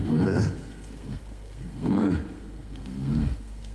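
Three short animal-like vocal calls, the loudest about one and a half seconds in.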